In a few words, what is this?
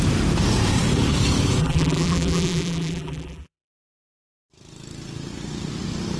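vehicle engine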